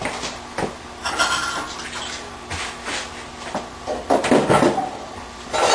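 Kitchen knife cutting raw chicken tenders into chunks: irregular knocks and short scrapes, busier near the end.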